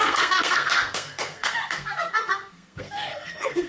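A group laughing hard with a burst of hand claps through the first two seconds, then the laughter dies down and picks up again near the end.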